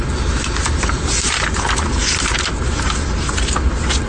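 Paper pages of a vehicle service booklet being handled and turned, giving scattered light rustles and clicks, over the steady low idle of a Toyota Hilux's four-cylinder turbo-diesel heard from inside the cab.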